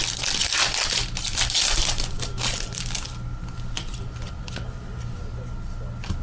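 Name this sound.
card pack wrapper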